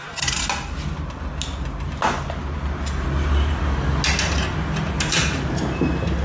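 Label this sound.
machine parts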